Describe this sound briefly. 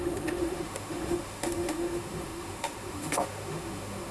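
Scattered light clicks and ticks of metal pliers handling resistors and pushing their wire leads into the holes of a circuit board.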